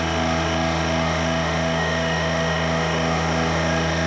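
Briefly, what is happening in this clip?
CNC machine spindle running steadily under load, its cutter milling a rounded cutout in a slab under a water coolant spray. It makes a constant whine and hum of many steady tones.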